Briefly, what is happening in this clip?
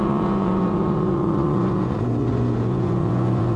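Yamaha Y15ZR's single-cylinder four-stroke engine running under way, its pitch rising and falling several times as the rider accelerates and eases off.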